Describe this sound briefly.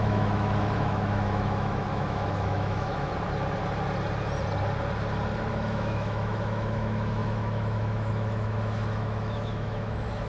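Volvo L60E wheel loader's diesel engine running steadily under load as the machine climbs and works the maize silage clamp, its low drone slowly fading as it moves up the heap.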